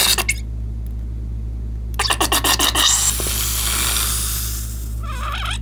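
Scissors snip through the rubber tip of a slime-filled balloon, a short sharp cut. About two seconds later the slime is squeezed out of the balloon: a run of rapid crackles followed by a hissing rush that fades out, with a few smaller crackles near the end.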